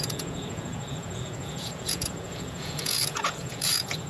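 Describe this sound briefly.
Ratchet socket wrench clicking in short, irregular bursts as a new spark plug is tightened into the cylinder head, over a steady low rumble.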